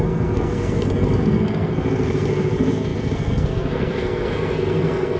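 Small outboard motor running steadily at trolling speed, with a constant hum, under wind and choppy water.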